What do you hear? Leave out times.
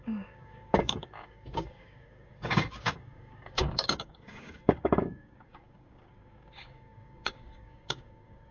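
Irregular clicks and clatters of cookware and kitchen things being handled in a small space, over a faint steady hum.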